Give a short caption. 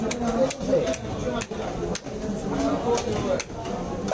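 Broad cleaver-like knife striking and tapping against a wooden chopping block while cutting rohu fish: a series of sharp knocks at uneven intervals, with voices talking behind.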